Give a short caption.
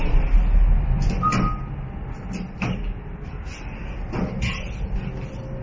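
Inside a Hyundai WBSS2 elevator car.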